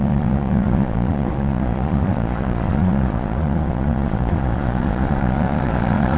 berlin, maybachufer: supermarket - the city, the country & me: outside ventilation of the adjacent supermarket
car parking roof of a supermarket, outside ventilation of the adjacent supermarket
the city, the country & me: january 11, 2014
Berlin, Germany, January 2014